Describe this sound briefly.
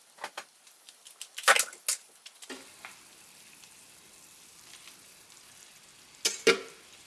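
Pan juices in a roasting pan sizzling on the stovetop while a utensil stirs and scrapes the pan, the sauce being made from the drippings.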